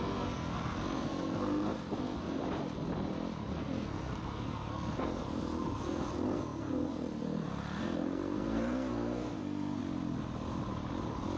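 Enduro dirt bike engine under way on a dirt trail, revving up and easing off over and over as the rider works the throttle, with a brief drop in loudness near the end.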